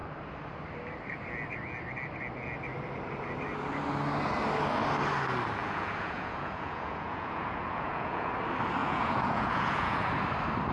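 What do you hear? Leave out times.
Landing airliner's jet engines.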